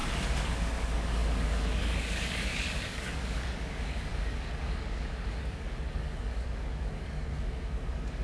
The hum of the city, with sirens, taxis and people, on a rainy night in Manchester. Recorded from a third floor window.
United Kingdom, European Union, 17 October, ~21:00